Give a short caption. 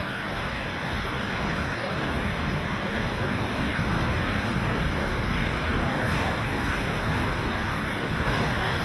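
Hurricane-force wind and wind-driven rain.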